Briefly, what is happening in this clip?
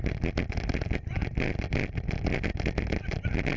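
Bicycle on the move along a trail, with a continuous rumble and dense irregular rattling, and wind buffeting the microphone.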